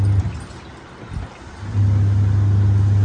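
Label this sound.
washing machine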